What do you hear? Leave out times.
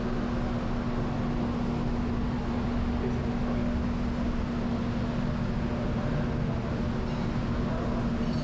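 Steady mechanical hum with a low rumble underneath.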